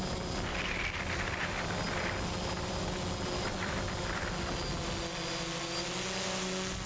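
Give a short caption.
DJI Phantom quadcopter's motors and propellers whirring close to the camera, a steady multi-tone whine that shifts up and down in pitch a few times as the drone changes speed, over a rushing noise.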